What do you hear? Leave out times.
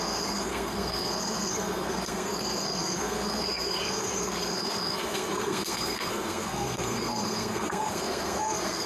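Wild honeybees buzzing in a steady hum around their smoked comb. Over it, insect chirping pulses continuously at a high pitch, and a few sharp clicks sound.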